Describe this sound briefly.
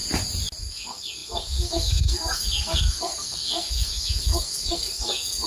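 Chickens clucking softly over a steady high drone of insects.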